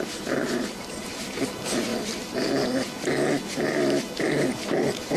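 Rottweiler puppies growling: a run of short, low growls, two or three a second.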